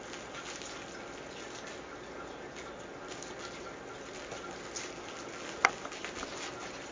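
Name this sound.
squeaky toy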